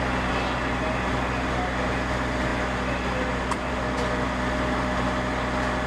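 Engine running steadily with a low, even drone; a couple of faint knocks a little past halfway.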